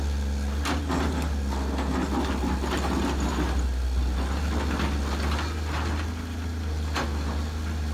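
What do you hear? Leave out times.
Samsung SE350LC-2 hydraulic excavator, fitted with a big replacement diesel engine, running steadily under load as it digs rock and loads a dump truck, with a few sharp clanks of bucket and rock.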